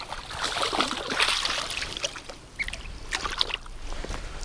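A hooked crappie splashing and thrashing at the surface of shallow water as it is reeled in, then smaller splashes and water movement, with a low rumble near the end.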